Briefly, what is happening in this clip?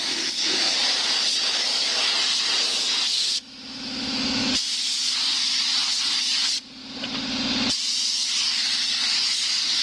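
Compressed-air gravity-feed spray gun hissing steadily as it sprays paint.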